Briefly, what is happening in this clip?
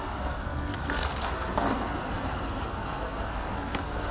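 A tracked excavator running as it demolishes a brick building, under steady street traffic noise.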